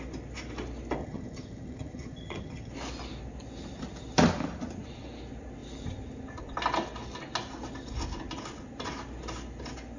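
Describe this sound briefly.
Irregular metallic clinks and clicks of tools and bolts being handled while a new engine mount is fitted.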